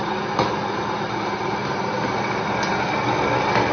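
Electric hot-air popcorn popper running: a steady whir from its fan and heater, with a few sharp pops of kernels.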